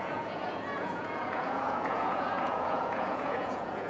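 Spectators' voices and chatter filling an indoor athletics hall, steady and without clear words, as runners near the finish of a race.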